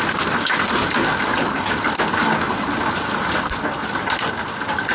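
Hail and rain pelting down: a steady hiss of falling rain with scattered sharp ticks of hailstones striking.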